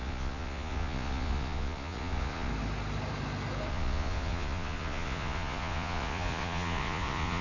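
Hino diesel coach engine running steadily as the bus creeps forward at walking pace, a constant low rumble. A hiss grows over the last few seconds.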